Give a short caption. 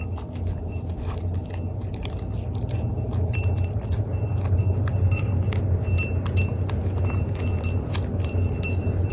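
Cat eating soft food from a ceramic bowl: chewing, with the metal fitting on its collar clinking and tinkling against the bowl many times. A steady low hum runs underneath.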